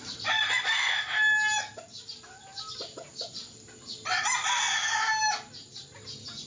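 Gamecocks crowing twice, each crow lasting about a second and a half, with fainter clucking in between.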